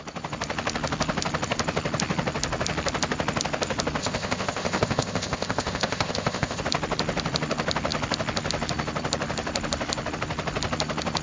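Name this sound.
mechanical chatter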